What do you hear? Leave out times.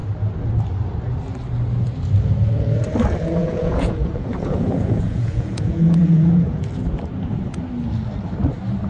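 A muscle car's V8 engine idling with a low rumble, with voices around it.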